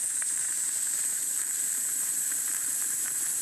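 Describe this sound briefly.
Home-built four-cylinder oscillating steam engine running on live steam at about 30 psi.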